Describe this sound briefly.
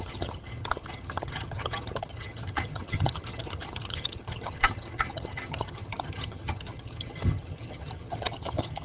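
A dog eating from a stainless steel tray: quick, irregular chewing and licking clicks.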